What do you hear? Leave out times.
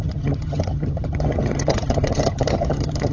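Car driving along a rough street, heard from inside the cabin: a steady low engine and road rumble with frequent rattles and knocks.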